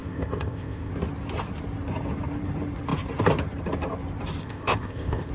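A steady low hum with a couple of light knocks in the second half, as a hand touches the plastic casing of a drain pump.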